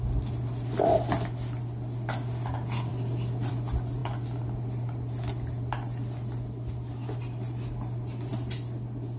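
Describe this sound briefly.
A pet raccoon clawing and scrambling on a carpet-and-sisal cat scratcher: scattered scratches, scrapes and light knocks.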